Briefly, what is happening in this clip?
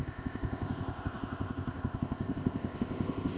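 Yamaha YBR 125G's single-cylinder four-stroke engine idling steadily through a modified SC Project cut exhaust.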